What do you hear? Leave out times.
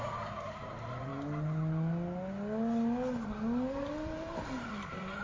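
Drift car sliding with its engine revving hard, the pitch climbing and dropping again and again through the slides, over the screech of spinning tyres.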